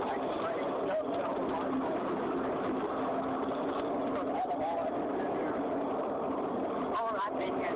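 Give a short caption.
Loud, continuous chatter of several overlapping voices inside a moving vehicle, over the steady hum and road noise of the vehicle.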